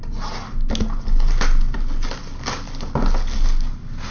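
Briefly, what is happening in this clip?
Plastic-wrapped trading card packs being torn open and their wrappers crumpled by hand: irregular bursts of crinkling and ripping.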